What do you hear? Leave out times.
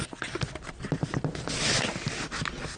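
Handling noise close to the camera.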